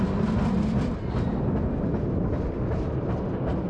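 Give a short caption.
1896 single-truck streetcar running along the track, with a steady low hum from its motors and a rumbling ride, wheels clicking over the rails.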